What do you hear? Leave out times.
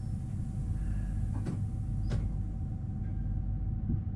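Standing AVG Stadtbahn tram heard from the driver's cab, its onboard equipment running with a steady low rumble and a constant mid-pitched hum.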